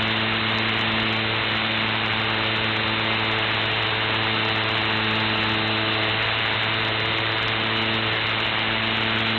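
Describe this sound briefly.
Electric motor and propeller of a HobbyZone Super Cub LP radio-controlled model plane running steadily in flight, heard from an onboard camera: an even-pitched hum under a loud rush of air.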